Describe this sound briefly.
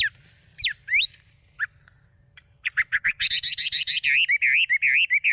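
A small bird chirping: a few separate sweeping chirps.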